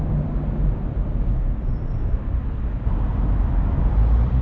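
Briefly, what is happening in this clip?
Car driving on city streets.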